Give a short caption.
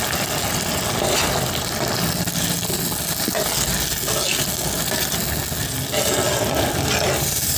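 Mung dal bubbling and sizzling at a boil in a kadai, stirred with a ladle that clicks sharply against the pan now and then.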